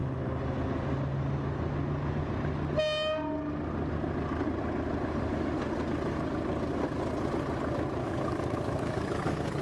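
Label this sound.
diesel train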